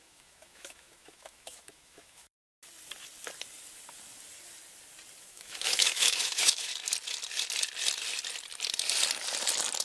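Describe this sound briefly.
Light clicks and taps of a small spoon and metal bowl as seasoning is scooped and mixed.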